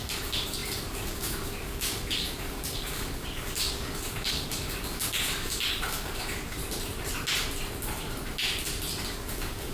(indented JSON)
{
  "title": "stolzembourg, old copper mine, water dripping",
  "date": "2011-08-09 22:57:00",
  "description": "Inside a side drift of the mine tunnel. Water running from a higher level, which was former the way up to the shaft tower.\nStolzemburg, alte Kupfermine, tropfendes Wasser\nIn einem Seitengang des Minentunnels. Wasser rinnt von einem höherem Bereich, der einst den Weg hinauf zum Schachtturm bildete.\nStolzembourg, ancienne mine de cuivre, eau qui goutte\nA l’intérieur d’une galerie latérale du tunnel de la mine. De l’eau coule depuis le haut dans ce qui était le chemin vers le puits.\nProject - Klangraum Our - topographic field recordings, sound objects and social ambiences",
  "latitude": "49.97",
  "longitude": "6.16",
  "altitude": "285",
  "timezone": "Europe/Luxembourg"
}